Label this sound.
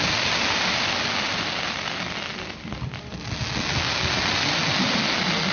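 fireworks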